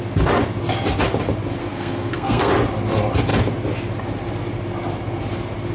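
Hands coating an egg-dipped piece of food in breadcrumbs in a plastic tub: soft rustling and crunching of the crumbs, with three sudden knocks. A low steady hum runs underneath.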